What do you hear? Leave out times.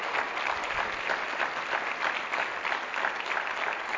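A large audience applauding, a steady round of many hands clapping at once.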